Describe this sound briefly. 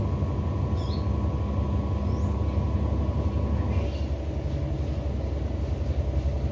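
Samsung WA80H4000 top-loading washing machine in its spin-dry cycle: the drum spins fast with a steady motor hum and low rumble.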